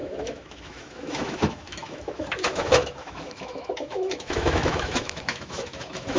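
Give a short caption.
Domestic pigeons cooing in a small loft, with a few sharp clicks and bursts of rustling.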